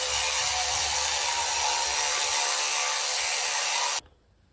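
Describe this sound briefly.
Electric toothbrush running in the mouth during brushing.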